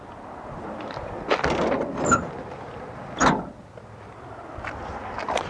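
A school bus's metal wheelchair-lift side door being swung shut: a rattle around one and a half seconds in, then a louder thump about three seconds in.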